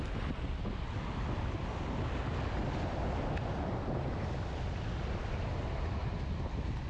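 Wind buffeting the microphone over waves breaking and washing against the rocks of a jetty, a steady rough noise throughout.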